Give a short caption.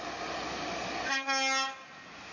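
Truck approaching with a rising rush of engine and tyre noise.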